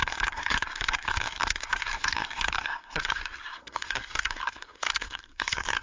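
Audio from an underwater camera housing being hauled up through seawater: dense crackling and knocking of water and line against the housing. A steady high whine runs behind it, dropping out about two and a half seconds in and returning about two seconds later.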